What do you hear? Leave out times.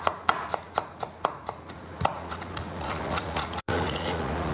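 Knife chopping shallot on a wooden cutting board.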